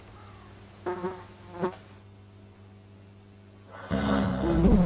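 A housefly buzzing: two brief passes about a second in, then a loud, close buzz over the last second or so.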